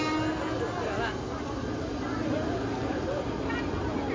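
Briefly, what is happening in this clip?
KRL Commuterline electric train rolling slowly past on the track with a steady running rumble.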